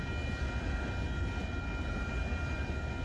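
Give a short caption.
Freight train of covered grain hopper cars rolling past at a grade crossing, a steady rumble of the cars going by. Several steady high-pitched ringing tones sound unbroken over the rumble.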